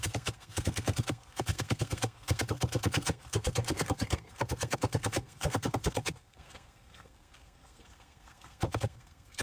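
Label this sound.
knife chopping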